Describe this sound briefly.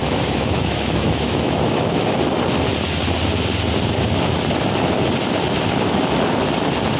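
Heavy pouring rain falling steadily onto a waterlogged paved street, a dense, even hiss with no let-up.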